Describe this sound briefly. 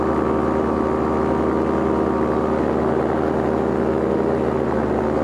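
Paramotor engine and propeller running steadily.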